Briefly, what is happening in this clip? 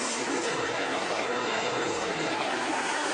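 A pack of dirt late model race cars racing around a dirt oval, their V8 engines running together in a steady loud drone whose pitch keeps rising and falling as cars pass.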